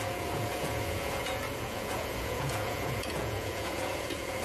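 Sharp metallic clinks of a steel ladle and steel plates knocking against large steel cooking pots, over a steady mechanical hum with a low rumble.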